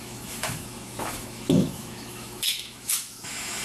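Handheld butane torch lighter being fired: a knock, then two sharp clicks of its igniter, after which the flame catches with a faint steady hiss.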